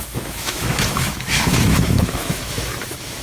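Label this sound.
handling noise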